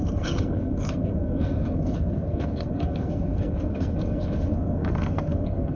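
Close-miked chewing of fries, with scattered small crisp crunches and clicks over a steady low hum.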